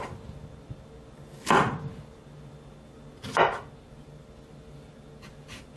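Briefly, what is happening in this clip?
Kitchen knife chopping through raw cucumbers onto a wooden cutting board.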